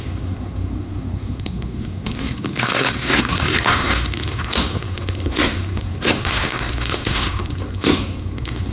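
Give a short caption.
Hands stretching, squeezing and pressing a thick slime full of small foam beads, the slime giving off many small sticky crackles and pops as it is pulled and as trapped air is pushed through it. It comes in four bursts of handling with short quiet pauses between.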